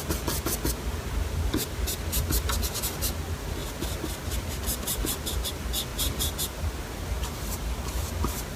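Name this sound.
paintbrush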